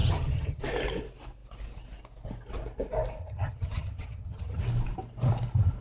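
Blue Heeler–shepherd mix puppies, eight weeks old, making faint, scattered short whines and yips, with a little rustling as they move about.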